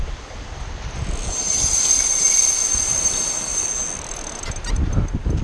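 Wind buffeting the microphone on a surf beach. From about one and a half seconds in, a spinning reel's drag whines steadily for about three seconds as a hooked fish pulls line.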